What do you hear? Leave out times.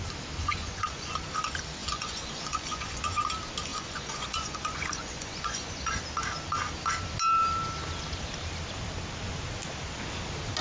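Plastic spoon stirring coffee in an enamel steel camp mug, with many small clinks and taps against the mug over a faint ringing.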